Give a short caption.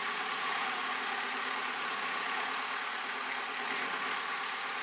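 A motor running steadily.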